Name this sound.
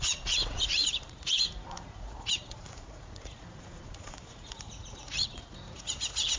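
sparrows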